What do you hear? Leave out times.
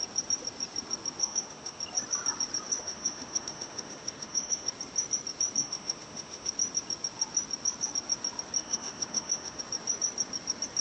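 A cricket chirping: a faint, high-pitched, fast and even run of chirps that keeps on steadily.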